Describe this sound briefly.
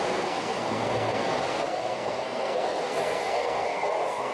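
JR East E233 series 7000 electric commuter train pulling out of the station, its cars rolling past close by with a loud, steady rumble of wheels on rails.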